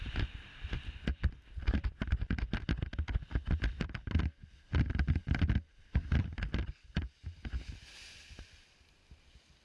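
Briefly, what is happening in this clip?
Steady rush of air over the camera microphone in fast, low flight under a speedwing.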